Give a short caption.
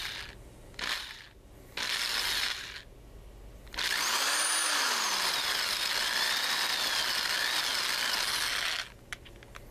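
Power drill running in bursts: a few short trigger pulls.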